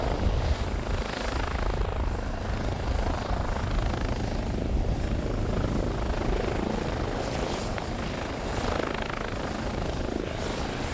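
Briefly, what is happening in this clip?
Airbus H135 Juno twin-turbine helicopter running close by, a steady rotor and turbine noise.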